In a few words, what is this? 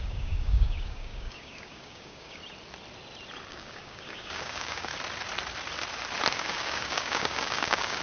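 rain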